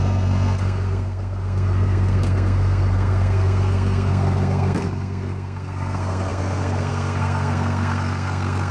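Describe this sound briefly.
The intercooled 5.9-litre Cummins turbo diesel inline-six of a 1991 Dodge W250, fitted with a 5-inch stack, idling steadily.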